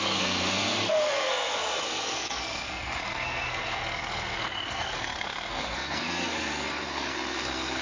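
Heavy off-road trial truck engine running hard under load while pulling a stuck truck out of mud on a cable, its pitch rising in the second half with a climbing whine.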